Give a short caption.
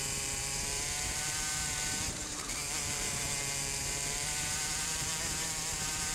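Two-stroke racing kart engine running at high revs, heard close up from on board over steady wind noise.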